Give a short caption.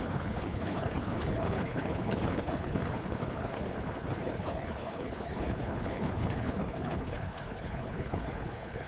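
Wind rushing over an action camera's microphone on a racing bicycle at speed, with road and tyre noise underneath and a faint steady hum.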